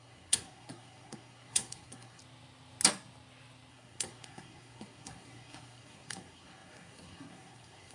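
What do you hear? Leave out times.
Plastic wrestling action figures knocking and clacking against each other and the toy ring as they are handled.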